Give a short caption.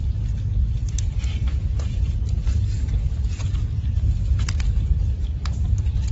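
Scattered light clicks and rustles of a mud crab being handled and bound with a cord, over a steady low rumble.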